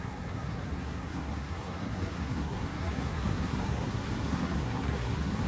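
2017 Kia Rio's 1.6-litre inline-four idling: a steady low rumble that grows a little louder.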